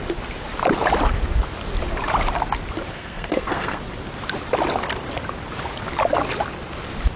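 Double-bladed paddle strokes dipping and splashing into the water beside a cedar strip canoe, alternating sides with a splash about every second and a quarter, about six strokes before it eases off near the end.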